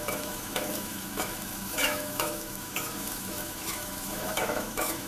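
Okra frying in hot ghee in a karahi, sizzling steadily, while a perforated steel skimmer stirs it with repeated scraping strokes against the pan.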